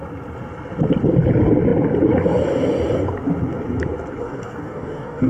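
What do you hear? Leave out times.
Muffled underwater noise heard through the camera's housing.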